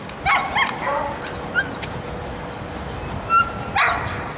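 A dog barking in short, high yips: two about half a second in, then several more near the end.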